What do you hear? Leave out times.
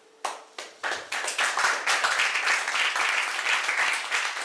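Audience applause.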